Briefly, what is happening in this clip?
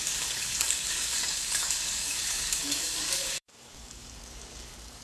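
Food frying and sizzling in a pan, with frequent clicks and scrapes of a utensil stirring it. A brief pour of water into the pan opens it.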